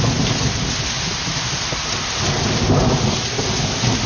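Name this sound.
thunderstorm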